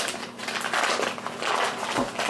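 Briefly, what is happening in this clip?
Paper wrapper on a round of brie crinkling and rustling as it is peeled off the cheese, in several short irregular bursts.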